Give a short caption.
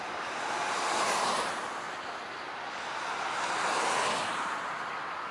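Steady outdoor noise in strong wind.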